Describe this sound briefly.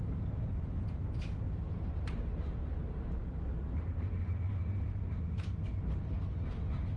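An LVS-86K tram running along its track, heard from inside the passenger cabin: a steady low rumble of wheels on rails and running gear.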